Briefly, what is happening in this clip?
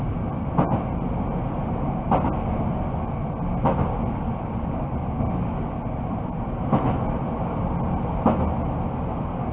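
Newag Impuls electric multiple unit running steadily, heard from the driver's cab.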